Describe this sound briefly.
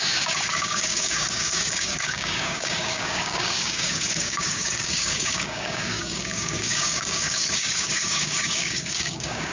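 Hands squeezing and kneading wet brown dirt in a basin of muddy water.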